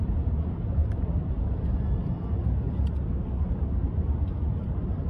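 Steady low outdoor rumble with no distinct source, cutting off abruptly near the end.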